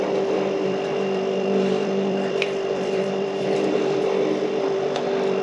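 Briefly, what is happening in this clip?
Steady hum of room tone, with a few faint clicks from the thin copper wires of a stripped Ethernet cable being untwisted and straightened by hand.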